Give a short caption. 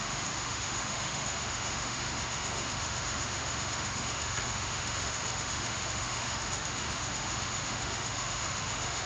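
Steady rush of river water at night, with a rapid, even high-pitched chirping of night insects over it and a low steady hum underneath.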